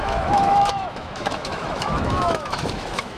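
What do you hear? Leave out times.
Yelling voices and a cheering crowd over the clank and rattle of plate armour as armoured fighters run across the field, with scattered metallic knocks.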